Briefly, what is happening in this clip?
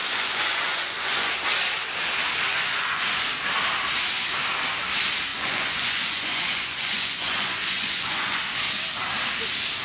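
LNER K1 class steam locomotive 62005 pulling out of a station with its cylinder drain cocks open. Loud steady hiss of escaping steam, broken by many short strokes as it gets under way and its carriages roll past.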